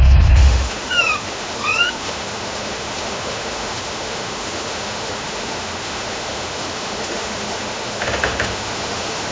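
A deep boom fading out in the first second, then steady rushing water ambience. Two short chirps come about a second apart early on, and a soft thump comes near the end.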